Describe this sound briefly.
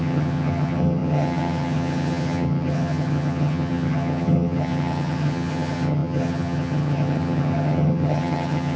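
Large-format inkjet printer with an XP600 print head printing: the carriage sweeps back and forth, each pass a rising-and-falling motor whine.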